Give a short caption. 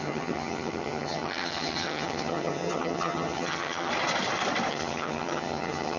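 Liebherr R 966 crawler excavator's diesel engine and hydraulics working under load as it digs and loads a dump truck. A steady engine note runs underneath several louder noisy stretches of the bucket scraping and rocks clattering.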